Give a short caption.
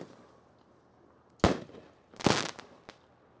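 Memory Fireworks Dakota Nightmare 500-gram firework cake firing shot after shot.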